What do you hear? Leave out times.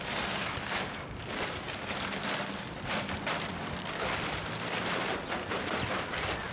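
Dry arugula seed stalks crushed and shaken by hand inside a plastic sheet over a bucket: a steady crackle and rustle of brittle pods breaking open to release their seed, with plastic crinkling.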